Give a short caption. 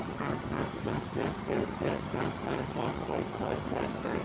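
BR Standard Class 4MT 2-6-4T steam tank locomotive working hard with a train.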